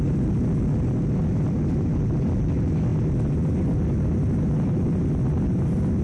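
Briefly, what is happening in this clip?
Jet airliner cabin noise heard from a window seat: engines and airflow make a steady, loud, low-pitched noise that does not change.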